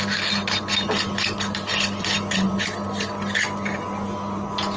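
Aluminium murukku press being handled and its metal parts fitted together: a run of clicks and scraping rubs of metal on metal, dying down after about three and a half seconds.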